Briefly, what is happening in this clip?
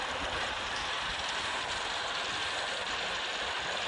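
Rice combine harvester running steadily while standing still: a dense, even engine and machinery noise that holds the same speed and level throughout.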